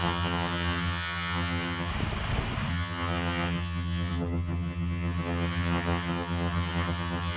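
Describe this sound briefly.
Pickup truck driving fast through a flooded road: its tyres throw up a steady rush of splashing spray, under heavy wind buffeting on the microphone.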